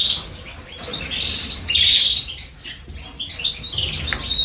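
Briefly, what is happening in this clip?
Caged finches chirping and twittering: many short, high calls one after another, with no let-up.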